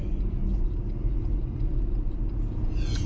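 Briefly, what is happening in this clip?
Steady low road rumble of a car heard from inside the cabin while driving at low speed.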